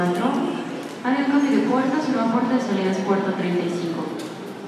C. Sonora, Sint-Niklaas, Venustiano Carranza, Ciudad de México, CDMX, Mexique - Benito Juarez International Airport - Mexico
Benito Juarez International Airport - Mexico
Ambiance hall d'embarcation